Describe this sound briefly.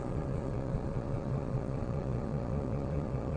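Inside a city bus: the engine runs with a steady, even drone and a fast pulsing low hum, with a few faint clicks.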